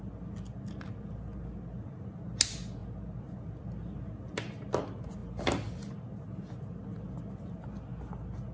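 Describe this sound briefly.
Dual-tip marker caps clicking on and off in a few sharp snaps, between soft scratching of marker tips on paper and light paper handling, over a low steady hum.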